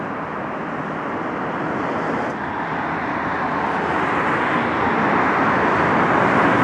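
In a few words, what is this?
road traffic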